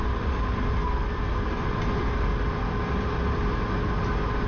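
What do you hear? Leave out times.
Cabin noise inside an Airbus A220 taxiing slowly on the ground: a steady low rumble with its Pratt & Whitney PW1500G geared turbofans at idle and a steady mid-pitched hum.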